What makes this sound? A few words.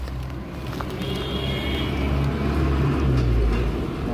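vehicle engine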